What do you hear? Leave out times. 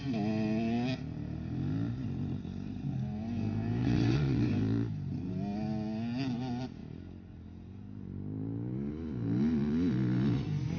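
KTM enduro dirt bikes, a 125 two-stroke and a 250 four-stroke, revving up and down repeatedly as they are ridden hard round a dirt course, with the engine pitch rising and falling over and over.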